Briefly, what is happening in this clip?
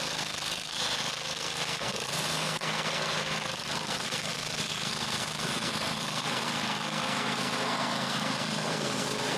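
Small petrol engine of a powered wheelbarrow (muck truck) running steadily as it hauls a load of dirt over rough ground.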